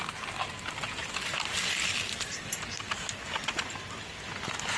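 Thin binding wire being pulled and unwound from a charred banana-stem roll: scattered light clicks, scratches and rustles.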